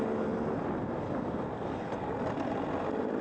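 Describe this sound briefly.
Dirt bike engine under race riding, revving up and down over and over as the rider works the throttle and gears on a woods trail, with a few brief drops where the throttle is chopped.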